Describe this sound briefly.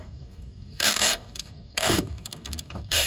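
Hand ratchet loosening the top 15 mm alternator bolt: runs of quick pawl clicks as the handle swings back and forth, in irregular bursts.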